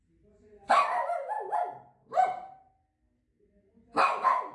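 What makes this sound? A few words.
dog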